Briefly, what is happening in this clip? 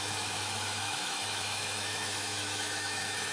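CNC router spindle running at speed while a small engraving bit cuts a workpiece turned on the rotary axis.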